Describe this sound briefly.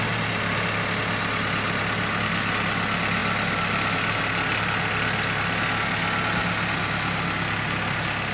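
Backhoe loader's diesel engine running steadily at an even speed.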